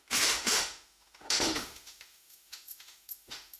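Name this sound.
impact wrench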